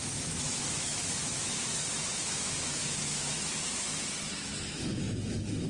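Heavy rain pouring steadily over a low rumble. About five seconds in, the hiss thins and the low rumble grows louder.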